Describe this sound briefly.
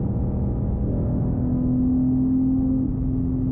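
Porsche 911 GT3 Touring's (991.2) naturally aspirated 4.0-litre flat-six on the road, over steady road noise.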